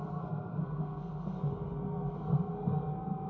Plaisance, Paris, France - Train from Paris
A quite experimental sound, but I was wishing to do it just one time. This is a train going out from Paris, and recorded with contact microphones sticked on the train metallic structure. Switches are numerous here, that's why I recorded this train.